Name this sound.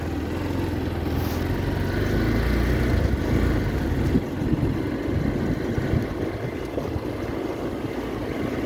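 motorcycle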